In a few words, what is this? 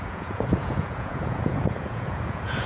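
wind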